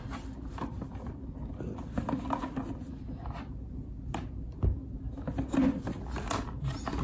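Hands handling a plastic drip coffee maker and its power cord: soft rustling and light clicks, with a sharp plastic knock about five and a half seconds in and a smaller one shortly after as the lid is worked open.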